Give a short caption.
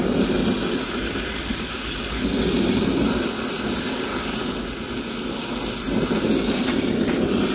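Gas welding torch (chalumeau) flame hissing steadily as it heats metal to red for welding with a filler rod.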